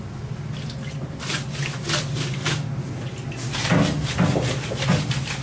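Gloved hands handling raw, marinated chickens on metal rotisserie spits on a stainless steel table: a run of wet squishes and light clicks, the loudest a thump about three and a half seconds in. A steady low hum runs underneath.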